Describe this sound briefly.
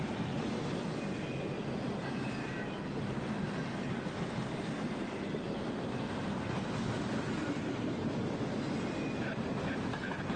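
Double-stack container train's well cars rolling past: a loud, steady rumble and clatter of steel wheels on the rails, with faint high squeals coming and going.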